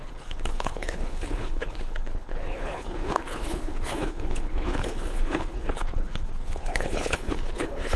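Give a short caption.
Close-miked chewing of soft, powdery crushed ice: a dense, continuous run of small crunches and crackles. A metal spoon scrapes through the ice in the bowl now and then.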